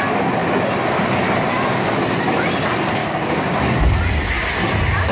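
Mine-train roller coaster cars running along the track through a tunnel: a steady, loud rattle of wheels on rails. A deep rumble joins about four seconds in.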